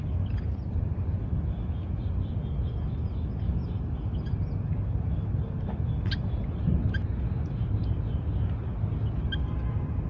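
Cats and kittens feeding, with a few short, high squeaks from the kittens over a steady low background hum.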